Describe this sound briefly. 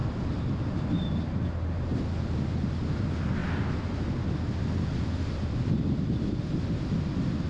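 A car driving on a paved road: steady tyre and wind noise under a low engine hum.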